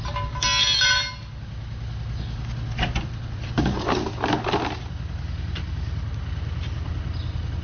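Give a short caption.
A vehicle engine runs steadily under metal handling at a street manhole.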